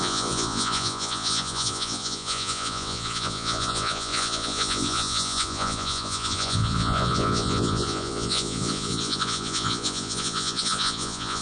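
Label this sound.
scuba bubbles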